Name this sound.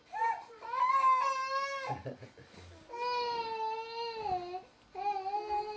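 baby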